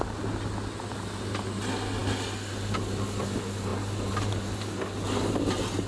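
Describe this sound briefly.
Small steam tank locomotive running with its carriages: a steady hiss of steam, with scattered clanks and knocks over a low hum.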